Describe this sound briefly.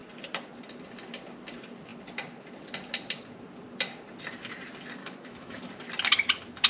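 Budgerigars' claws and beaks clicking and tapping on window blinds: scattered light clicks.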